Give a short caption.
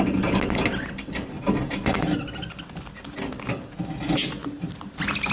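Budgerigars chattering and warbling: an irregular stream of clicks and short sharp chirps.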